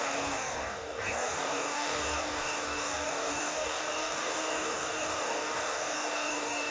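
Philips HR2115 blender's newly fitted replacement motor running on a test, a steady whir. About half a second in it briefly winds down and spins back up, and a lower hum under it drops out a little past the middle.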